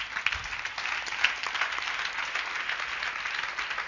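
Seated audience applauding, many hands clapping at once. It starts abruptly and goes on steadily.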